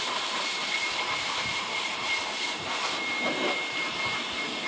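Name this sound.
air blower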